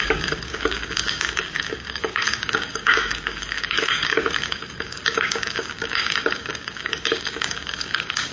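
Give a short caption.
Carbonated drink fizzing in a glass mug: a steady crackle of many tiny bubbles popping.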